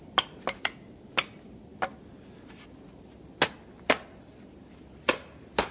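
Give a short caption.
Small axe chopping a stick of wood.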